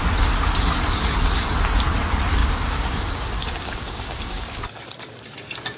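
Steady rain falling, with a low rumble underneath, cutting off abruptly about four and a half seconds in. After that, a quieter stretch of scattered faint crackles and clicks from the bread rolls frying in hot oil.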